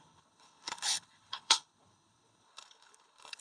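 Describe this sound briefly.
Wooden combination dials of a homemade lock being turned by hand, giving a handful of sharp, separate wooden clicks and knocks.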